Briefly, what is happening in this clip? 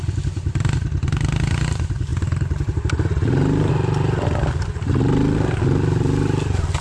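Honda pit bike's small single-cylinder four-stroke engine running at low speed.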